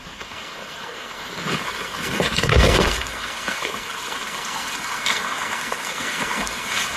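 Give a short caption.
Shallow stream running and trickling over stones, its sound changing abruptly a few times.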